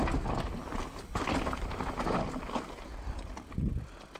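Downhill mountain bike riding a dirt trail: tyres rolling over the ground, and the bike rattling and clattering over bumps in irregular knocks, easing off near the end.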